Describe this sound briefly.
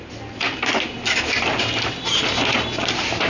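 Irregular clicks, knocks and rattles of hands working on parts of an opened LED TV's backlight assembly.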